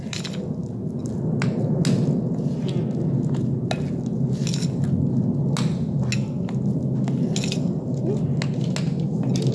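A metal spoon stirring a thick wheat- and rice-flour batter in a glass bowl: a steady mushy churning with frequent sharp clicks as the spoon knocks against the glass.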